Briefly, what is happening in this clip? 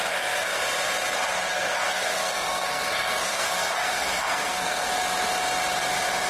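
Handheld hair dryer running steadily while drying a dog's coat: a constant rush of air with a steady whine.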